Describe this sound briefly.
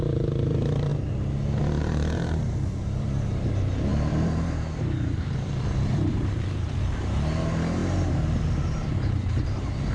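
Kawasaki Brute Force 750 ATV's V-twin engine running hard under changing throttle, its pitch rising and falling again and again as it is ridden.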